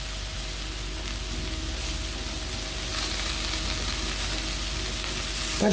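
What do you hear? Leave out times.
Diced eggplant and onion frying in oil in a frying pan: a steady sizzle that slowly grows louder, with a wooden spatula stirring through the pieces.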